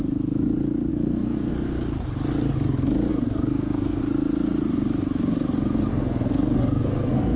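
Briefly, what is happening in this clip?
Enduro dirt bike engine running close by, heard from on the bike, revving up and down as it is ridden over a rough trail.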